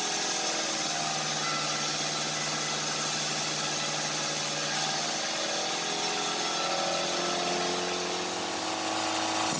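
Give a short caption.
A homemade band sawmill running at full speed, its band blade ripping lengthwise through a sengon (albizia) log to cut boards. The sound is a steady, loud sawing noise over a machine hum whose pitch drifts up and down.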